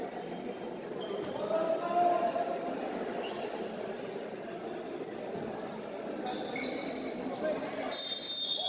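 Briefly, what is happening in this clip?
Basketball game in an indoor hall: crowd chatter and a ball bouncing on the court.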